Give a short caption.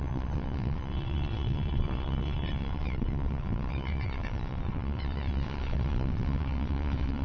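Wind buffeting the microphone as a steady low rumble, with a few short bird calls from the waterbirds at the bay, mostly in the latter half.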